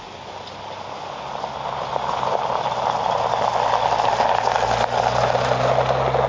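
Two-door Jeep Wrangler driving past on a gravel road: tyres crunching on the gravel and the engine's low hum beneath, growing louder over the first few seconds as it draws near.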